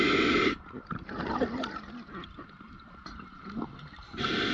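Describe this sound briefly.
Scuba diver's exhaled bubbles rushing from the regulator underwater.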